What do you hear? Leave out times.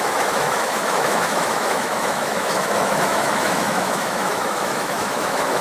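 Water rushing out through the opened sluices in the lower gates of a canal lock as the lock chamber drains.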